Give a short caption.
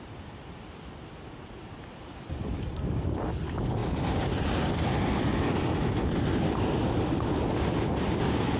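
Water rushing through the dam's bell-mouth spillway into its outlet channel.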